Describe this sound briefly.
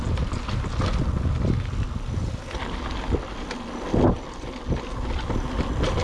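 Mountain bike rolling along a dirt trail: steady tyre and riding noise with frequent knocks and rattles from the bike over bumps, and wind rumbling on the microphone.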